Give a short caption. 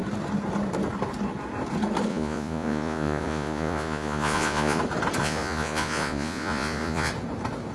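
Mountain coaster sled rolling fast down its steel rail track: a steady rolling drone from the wheels, with rattling clicks and knocks all the way through.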